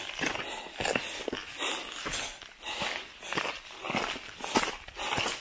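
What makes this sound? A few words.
footsteps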